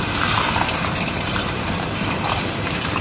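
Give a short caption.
Water pouring from a jug into a metal pot of rice in tomato sauce, trickling and splashing unevenly.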